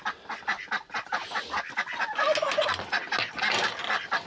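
A flock of penned ducks and other poultry calling together: a busy chorus of many short, overlapping calls.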